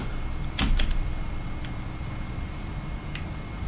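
A few sparse clicks and key taps at a computer: one near the start, a pair about a second in and one late. They sit over faint steady background hum.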